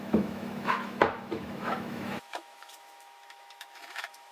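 Scattered knocks and clicks from an aluminium unibody MacBook Pro being handled and turned over, then a small screwdriver working at its bottom-case screws. The background room noise drops away abruptly about halfway through.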